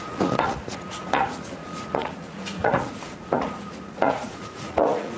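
A woman's high-heeled shoes clicking on stone paving and tile as she walks at a steady pace, about three steps every two seconds.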